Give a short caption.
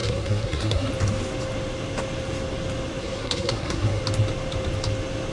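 Typing on a computer keyboard: light key clicks in irregular spurts with short pauses between them. A faint steady hum runs underneath.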